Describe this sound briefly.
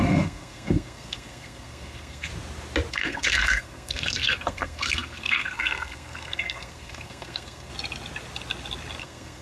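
Raw cold-process soap batter being poured from one container into another as the batch is divided.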